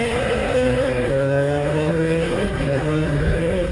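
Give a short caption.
Shifter kart's Honda CR80 two-stroke engine at full racing pace through a six-speed gearbox. Its pitch climbs steeply, drops sharply at each upshift and falls away as the kart slows for corners, again and again.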